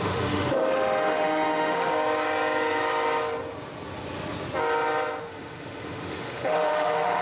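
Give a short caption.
Freight locomotive's multi-chime air horn sounding several long blasts and one short one, ending long, long, short, long: the grade-crossing signal. Between the blasts the train is heard rolling past with the clatter of its cars.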